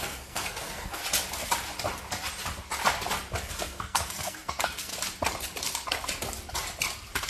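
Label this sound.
horse hooves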